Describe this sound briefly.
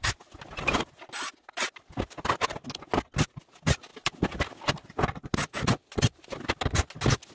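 Sharp, irregular clicking and snapping. A few faint clicks come first.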